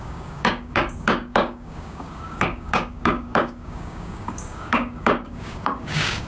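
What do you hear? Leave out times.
Carving gouge tapped with a mallet into an oak board, sharp wooden knocks in short runs of three to five strikes with pauses between, each run setting a row of small curved gouge cuts.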